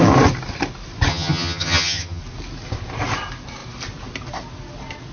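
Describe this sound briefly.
Soft rustling and handling noise as items are taken out of a cloth bag.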